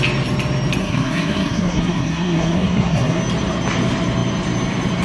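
Washing machine running, a steady low hum and whir, with a few small clicks and clothing rustles over it.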